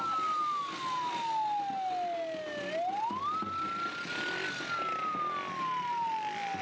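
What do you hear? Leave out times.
Ambulance siren on a slow wail: each cycle climbs quickly.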